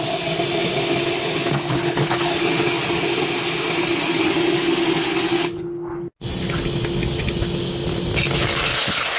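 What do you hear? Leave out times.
Water running into a plastic bowl of Napa cabbage in a sink.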